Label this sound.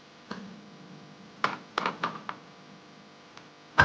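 handling knocks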